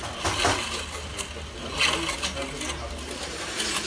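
Workshop background with a steady low hum, faint voices, and a few sharp light clicks: two close together about half a second in and one about two seconds in.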